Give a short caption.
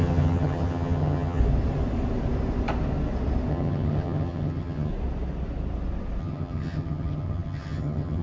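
Scania DC9 9.0-litre Euro 3 diesel engine of a Scania N94UD double-decker bus, heard from inside the passenger saloon, pulling in surges with rising pitch as the ZF Ecomat automatic gearbox takes the bus up through its gears.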